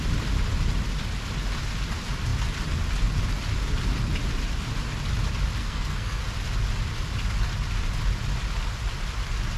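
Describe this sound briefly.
Heavy rain falling steadily in a thunderstorm.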